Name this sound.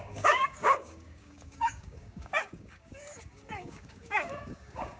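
dog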